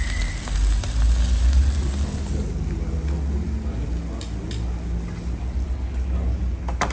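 Metal tongs clicking and scraping as pieces of sturgeon are lifted off a hot stone in a brick oven and set down on a serving plate, with a short clatter about seven seconds in. A steady low rumble runs underneath.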